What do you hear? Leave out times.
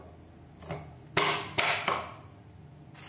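Large kitchen knife chopping through corn cobs onto a wooden cutting board.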